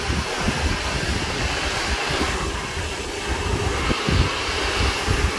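Hair dryer blowing steadily during a blow-dry, with an uneven low rumble underneath.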